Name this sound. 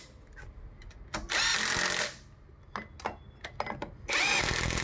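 impact wrench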